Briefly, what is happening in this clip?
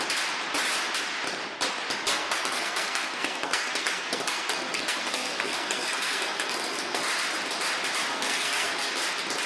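A long string of Diwali firecrackers burning through, a dense rapid-fire chain of bangs and crackles.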